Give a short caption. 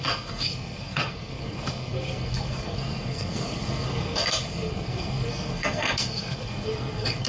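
Chinese cleaver knocking on a plastic chopping board while mincing garlic, in single spaced strokes.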